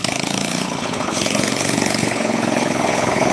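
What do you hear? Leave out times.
Honda Chaly's small single-cylinder four-stroke engine starting and running, with many sharp ticks over it.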